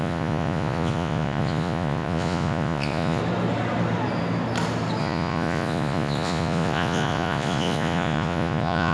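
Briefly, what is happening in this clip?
Badminton rackets striking a shuttlecock.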